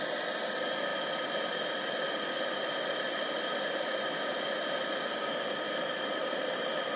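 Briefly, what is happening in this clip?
Amarine Made in-line blower fan running steadily: a constant rush of air with faint steady whining tones. It is switched on by its thermostat once the amplifier has passed 35 °C.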